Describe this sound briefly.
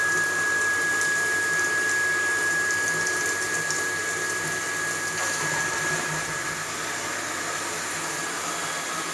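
Small electric flushing pump running with a steady high-pitched whine over water pouring from a tap and hose into a bathtub. It is circulating water through a combi boiler's heat exchanger to wash out rust and limescale sludge.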